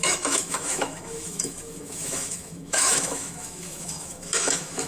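A spoon stirring whole amla and granulated sugar in a nonstick kadhai, scraping and knocking against the pan in irregular strokes. The loudest knocks come about three seconds in and near the end.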